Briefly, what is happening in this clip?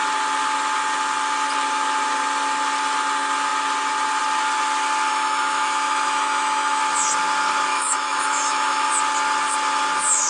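Small benchtop metal lathe running with a steady motor whine while turning brass stock.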